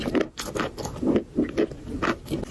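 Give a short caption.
Dry chalk being bitten and chewed close to the microphone: a dense, continuous run of rapid crunching and crumbling.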